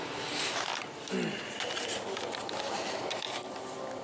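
A toddler chewing a dry cookie: scattered small crunching clicks and wet mouth sounds, with a short "mm" about a second in.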